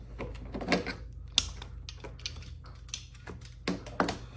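Irregular small metal clicks and taps as the throttle cable fitting is worked loose from the Yamaha Raptor 700R's stock thumb-throttle housing, with one sharper click about one and a half seconds in.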